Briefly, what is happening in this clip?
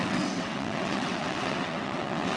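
R68 subway train approaching and pulling into the station on steel rails, its wheels clattering over the track switches and joints, with a little wheel squeal.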